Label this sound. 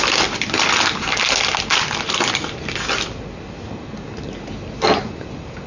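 plastic bag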